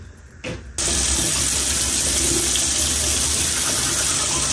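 Water running steadily from a sink tap, starting suddenly about a second in.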